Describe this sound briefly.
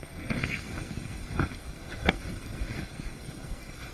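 Water slapping against a small aluminium boat's hull, with wind on the microphone.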